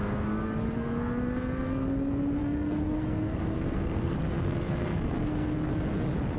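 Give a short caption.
Yamaha motorcycle engine pulling hard at highway speed.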